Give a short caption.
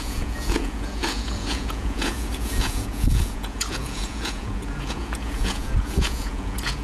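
Close-up crunching and chewing as crisp raw fruit pieces of a rujak are bitten and eaten, irregular crisp bites throughout.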